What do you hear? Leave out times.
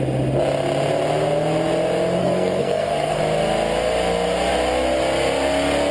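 Supercharged 4.6-litre V8 of a 2005 Roush Mustang with a Whipple twin-screw supercharger, making a loud chassis-dyno pull.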